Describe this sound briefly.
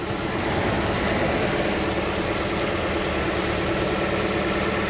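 2019 Toyota Corolla LE's four-cylinder engine idling steadily with the hood open.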